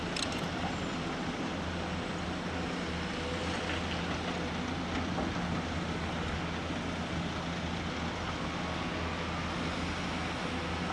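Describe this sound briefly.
Volvo EC210B excavator's diesel engine running steadily while the machine digs.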